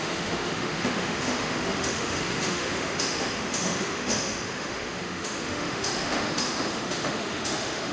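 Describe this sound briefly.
Mercedes-Benz OH 1626 coach's diesel engine running as the bus manoeuvres slowly.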